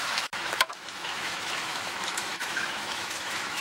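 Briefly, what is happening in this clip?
Hailstorm: hail and heavy rain pelting down in a dense, steady patter.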